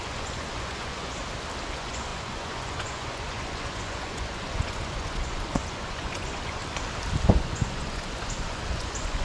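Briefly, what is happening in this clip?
Rain falling steadily: an even hiss with scattered close drops. There are a few low bumps on the microphone.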